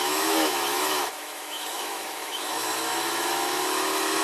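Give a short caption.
Electric sewing-machine motor stitching embroidery fill.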